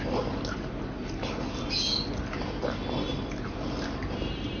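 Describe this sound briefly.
Close-miked eating with the hand: chewing and mouth noises, with fingers mixing rice on a metal plate and a few short soft clicks scattered through.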